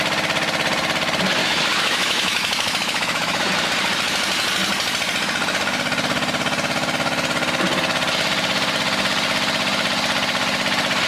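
A loud engine running steadily with a rapid, even pulsing beat.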